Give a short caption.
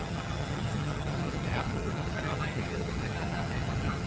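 Steady drone of a bus engine and road noise heard from inside the cabin while the bus cruises at highway speed, overtaking.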